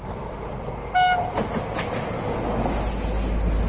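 Stadler diesel commuter train's horn gives one short, high blast about a second in. The train's low running rumble and rail noise then grow louder as it passes close by.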